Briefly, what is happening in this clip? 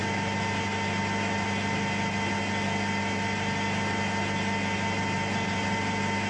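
Metal lathe running steadily, its motor and gearing giving a constant hum with a few fixed tones as the chuck spins.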